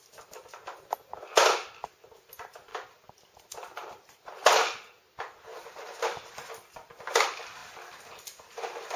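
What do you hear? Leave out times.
Dog pawing and nosing at a Nina Ottosson Dog Casino plastic treat puzzle, working to open its drawers, with irregular clattering knocks of hard plastic, some much louder than others.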